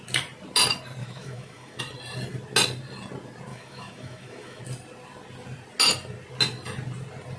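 A metal spoon clinking against dishes while someone eats, in about seven separate sharp clinks, the loudest a little before six seconds in.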